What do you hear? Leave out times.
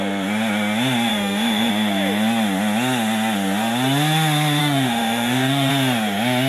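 Chainsaw running under load while cutting into an oak tree.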